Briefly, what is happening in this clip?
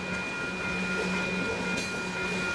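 Loaded coal train's freight cars rolling steadily past on the rails, with steady high-pitched tones held above the rolling noise.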